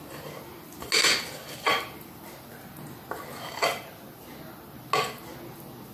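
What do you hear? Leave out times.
A utensil and glass mixing bowls clinking and knocking as batter is scraped from one bowl into another.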